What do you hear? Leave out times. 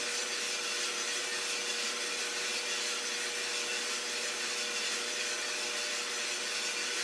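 Iroster 600 coffee roaster running steadily mid-roast: a constant hiss and rasp with a steady hum.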